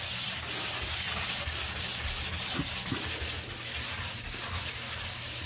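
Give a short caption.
Hand file rasping along a ski's sidewall and edge in continuous quick back-and-forth strokes, shaving off sidewall material.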